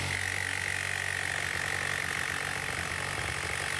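Corded electric jigsaw running steadily, its blade cutting through the rubber sole of a steel-toe work boot, with a steady high whine.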